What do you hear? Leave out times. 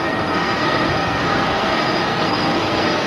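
Helicopter engine and rotor noise heard from inside the cabin in flight: a steady rush with a constant high whine on top.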